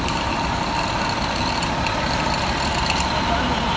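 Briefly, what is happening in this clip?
Parked fire engine's diesel engine running steadily, a constant low rumble with a thin high whine over it. A few sharp clicks.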